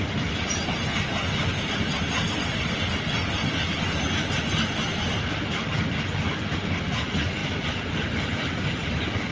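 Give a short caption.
Indian Railways WAG-5HB electric locomotive passing.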